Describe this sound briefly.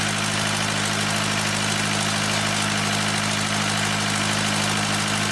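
Diesel generator set started by its electric starter.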